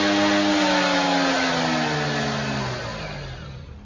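Yamaha NMAX scooter engine held at high revs, then the revs fall away over a second or two as the throttle is let off, and the engine dies down near the end.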